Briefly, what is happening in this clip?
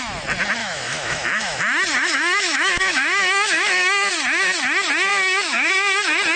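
Chainsaw cutting lengthwise through a log to rip it into planks, its engine pitch wavering rapidly up and down under load.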